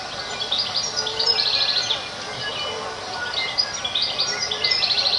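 New Zealand bellbirds singing: a stream of clear, sweeping high notes, with a quick run of rapidly repeated notes about one and a half seconds in and again near the end.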